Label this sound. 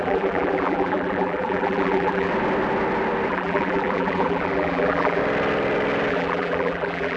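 helicopter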